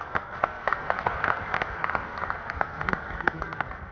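An audience applauding, with many irregular hand claps, heard on an old television recording. A man's voice comes in briefly about three seconds in.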